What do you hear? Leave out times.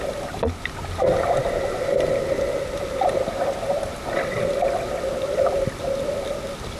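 Muffled underwater sound picked up with the camera submerged: a wavering midrange hum over a dull wash.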